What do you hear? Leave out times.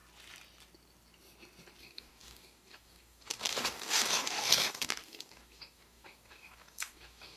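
Close-up eating sounds of a person biting and chewing a fast-food burger: crunching bites and small wet mouth clicks.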